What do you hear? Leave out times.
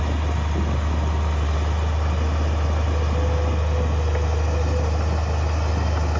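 Komatsu D53A crawler bulldozer's diesel engine running steadily with a deep drone as it pushes soil.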